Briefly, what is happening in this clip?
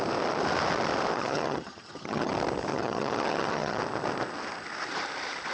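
Skis sliding and scraping over groomed snow, with wind rushing over the microphone of a camera carried by a moving skier.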